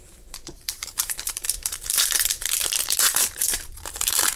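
Wrapper of a 2017 Donruss Optic Football hobby pack being torn open and crinkled. It crackles for about a second and a half starting two seconds in, pauses briefly, then crackles again near the end.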